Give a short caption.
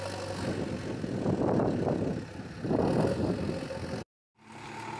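Diesel engine of a JCB backhoe loader working as its front bucket pushes soil, surging louder under load several times.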